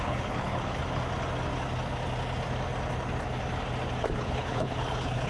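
Semi-truck diesel engine idling steadily, a constant low hum heard from inside the cab.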